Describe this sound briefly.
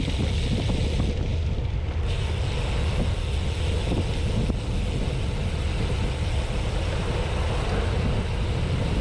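Steady low rumble with wind noise on the microphone, with a faint steady hum running through it.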